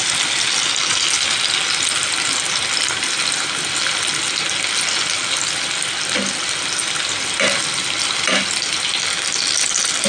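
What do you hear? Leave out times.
Eggplant pieces sizzling steadily as they fry in hot oil in a ceramic wok, with sharp clicks of metal tongs and a wire strainer against the pan as the pieces are turned and lifted.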